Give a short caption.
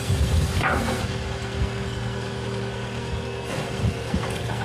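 Caterpillar 908M wheel loader's four-cylinder diesel engine running, heard close at the open engine bay.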